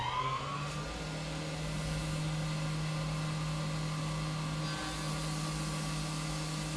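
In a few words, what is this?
CNC mill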